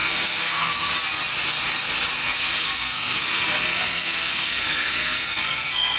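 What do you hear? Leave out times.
Handheld angle grinder running with its disc pressed against a welded steel frame: a steady abrasive grinding with faint whistling tones that come and go.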